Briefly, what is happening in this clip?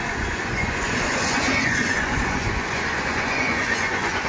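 Indian Railways express passenger train of red coaches passing close at speed, its wheels clattering over the rails with a steady rushing noise.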